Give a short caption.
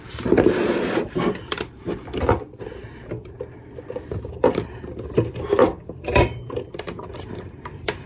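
Cotton pad rubbing and wiping along a rotary phone's cord and handset, with scattered light clicks and knocks as the phone's parts are handled.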